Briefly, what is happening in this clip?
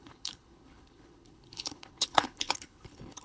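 Close-miked eating sounds: fingers working rice, closed-mouth chewing and crunchy bites of fried kampung chicken, heard as irregular small clicks and crunches with a few louder crunches scattered through.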